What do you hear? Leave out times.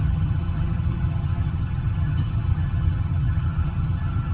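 Low, steady rumble of a slow-moving freight train pulling a heavy multi-axle flatcar.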